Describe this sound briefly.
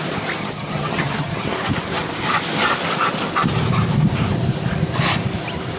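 Border collie panting faintly, with a few soft knocks.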